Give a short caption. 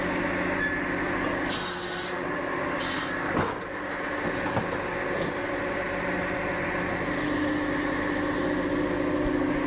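Japa 700 firewood processor running steadily, driven through its PTO shaft by an electric three-phase power pack, as its 700 mm belt-driven circular saw blade cuts into a sycamore log.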